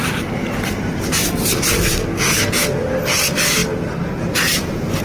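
Siberian husky sniffing close up: a series of short, irregular sniffs.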